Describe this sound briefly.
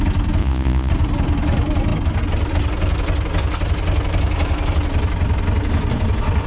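U445 tractor's four-cylinder diesel engine running steadily, heard from inside the cab.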